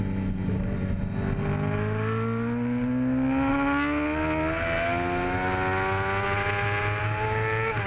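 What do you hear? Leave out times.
Racing sport bike engine heard from its own onboard camera, with wind rush over the microphone.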